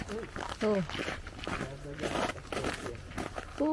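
Footsteps crunching irregularly on packed snow and ice along a trail. A voice calls out a short "Oh" about a second in, and there is another brief vocal sound near the end.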